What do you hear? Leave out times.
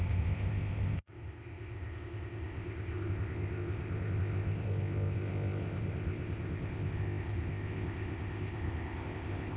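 John Deere 4955 tractor's six-cylinder diesel engine running steadily under load while pulling an air drill, a deep even drone.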